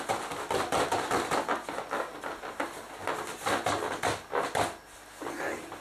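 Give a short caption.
Taut vinyl of an inflated clownfish pool toy being pressed and rubbed by hands and legs: an irregular run of plastic creaks, crackles and taps.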